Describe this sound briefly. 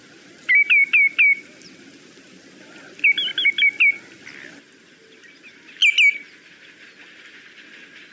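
Common greenshank calling: about six bursts of quick, clear, downslurred notes, mostly in runs of three or four, sometimes just one or two.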